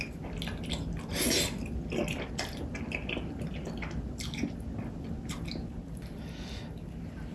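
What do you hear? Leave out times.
Close-up table sounds of a takeout tteokbokki meal.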